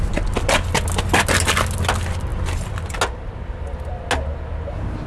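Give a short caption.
Keys jangling and clicking against a car's exterior door handle.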